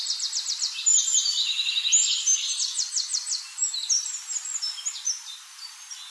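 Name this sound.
songbird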